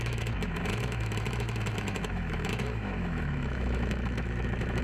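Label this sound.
engine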